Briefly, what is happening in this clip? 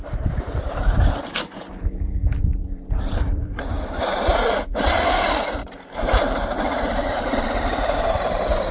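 HPI Blitz radio-controlled 2WD short-course truck driving on a loose dirt slope.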